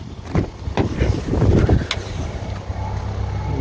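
Rear door of a 2022 Ford Maverick pickup being opened: a sharp click of the handle and latch about a second in, rustling handling noise, then a second click just after two seconds.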